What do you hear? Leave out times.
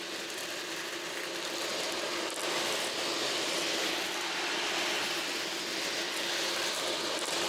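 Some two thousand small steel balls rattling and clattering against one another as their tray is shaken, over a steady mechanical hum.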